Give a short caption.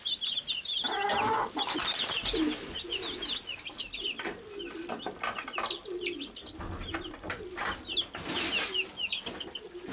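Wyandotte bantam chicks peeping, many rapid high chirps from the flock, with scattered rustles and clicks in the straw bedding.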